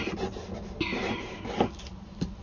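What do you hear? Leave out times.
Paper being handled and rubbed down on a craft card: short scratchy rustles and light clicks.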